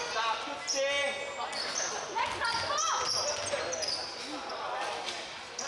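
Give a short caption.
Basketball game in a large gym: a basketball bouncing on the wooden court amid the voices of players and spectators, echoing through the hall.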